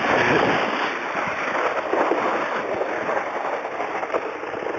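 Sled sliding down a packed snow track: a steady crackling hiss of snow under the sled.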